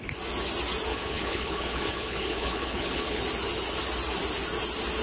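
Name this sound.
running water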